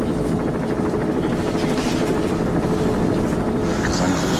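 Steady drone of a tandem-rotor Chinook-type military helicopter in flight, heard from inside its cargo cabin.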